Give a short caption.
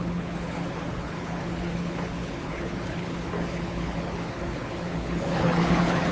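Steady hum of a New York City subway train standing at an underground platform with its doors open, over the noise of the station.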